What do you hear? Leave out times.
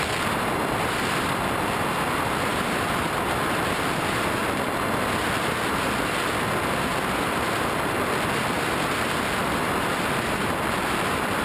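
Steady loud rush of airflow over the onboard GoPro's microphone as an FPV flying wing cruises, with the wing's motor and propeller running under it as a faint steady whine.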